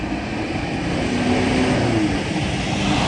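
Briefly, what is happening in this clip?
A van drives past close by on a wet road.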